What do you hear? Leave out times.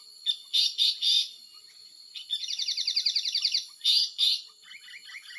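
Asian paradise flycatcher calls, the lure sound used to draw the bird in.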